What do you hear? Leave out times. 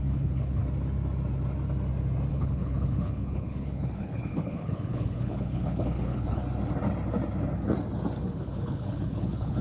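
Caterpillar 120K motor grader's diesel engine running steadily and growing nearer.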